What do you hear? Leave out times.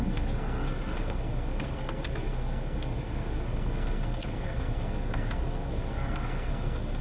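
Irregular small clicks from the steering-wheel control buttons as the instrument-cluster menus are scrolled, over the steady low hum of the Passat's 1.5 TSI four-cylinder engine idling, heard inside the cabin.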